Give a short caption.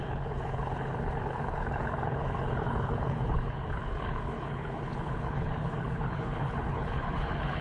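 Two Class 37 diesel locomotives, 37 411 and 37 416, working in tandem on a freight train. Their English Electric V12 diesel engines run steadily and grow louder as the locomotives approach.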